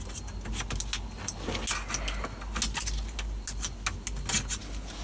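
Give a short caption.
Metal frame of a Dell P2415Q monitor panel being unclipped by hand.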